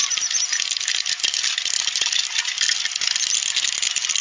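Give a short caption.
Irregular small metallic clicks and clinks of steel bolts and a spanner as the stator mounting bolts of an LG direct-drive washing machine motor are loosened and taken out by hand.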